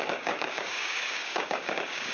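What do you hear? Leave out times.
Fireworks display: aerial shells bursting in quick succession over a dense crackle of exploding stars.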